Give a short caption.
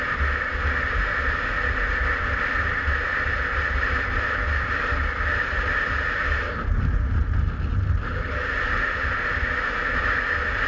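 Derbi Senda Xtreme 50's two-stroke engine running at steady high revs under way, with heavy wind buffeting on the microphone.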